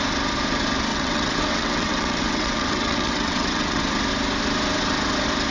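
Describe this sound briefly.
Fire engines' engines running steadily at idle.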